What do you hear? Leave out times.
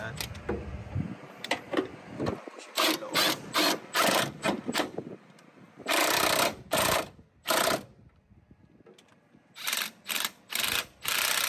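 Pneumatic impact wrench running on the engine mount bolts in repeated short bursts.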